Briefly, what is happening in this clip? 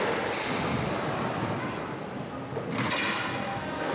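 Squash ball being struck back and forth in a rally: repeated sharp hits of racket, walls and floor, echoing in the court, with people talking in the background.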